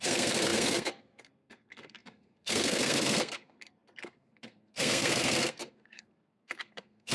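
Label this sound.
impact wrench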